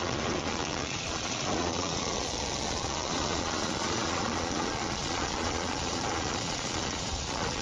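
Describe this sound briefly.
Brazing torch flame hissing steadily as it is held on a copper tube joint of a condenser coil.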